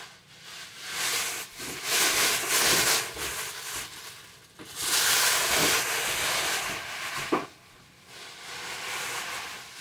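Thin plastic garbage bag rustling as it is handled and opened, in three stretches of crinkling, with a sharp click about two and a half seconds in and another about seven and a half seconds in.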